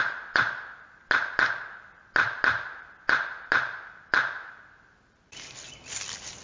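Taurus TX22 .22 LR pistol fired nine times in quick succession, several shots coming in fast pairs. Each shot is a sharp crack followed by a short ringing tail.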